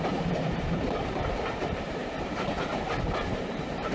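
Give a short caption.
Heritage railway carriage running along the line, a steady rumble of wheels and running gear with frequent clicks of the wheels over the rails, heard from a carriage window.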